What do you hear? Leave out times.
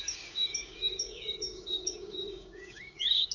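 Canaries and finches in an aviary chirping and calling, with many short chirps, quick sweeping notes and trills overlapping throughout.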